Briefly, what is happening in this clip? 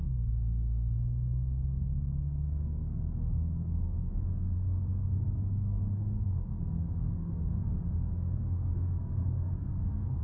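In-cabin sound of a stock 2022 VW Golf GTI's 2.0-litre turbocharged four-cylinder accelerating briskly from a pull-out, the engine note climbing and dropping back as it shifts up through the gears: a low hum, with tyre and road noise.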